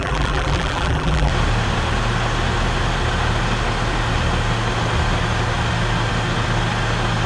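Ram 1500 pickup idling: a steady low hum with an even hiss over it, unchanged throughout.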